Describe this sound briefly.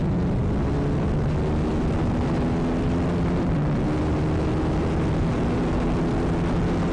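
Sports motorcycle engines being run hard.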